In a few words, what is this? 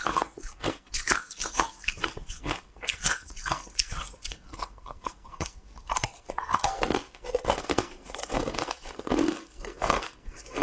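eating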